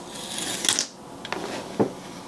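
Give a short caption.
Fingers picking at and peeling a paper sticker off a cardboard box: a few small scratches and clicks.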